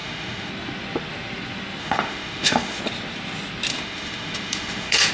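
Scattered light taps and clicks from hands handling an opened cardboard Honor 6X box and the plastic-wrapped phone inside it. The loudest is a single sharp knock about five seconds in.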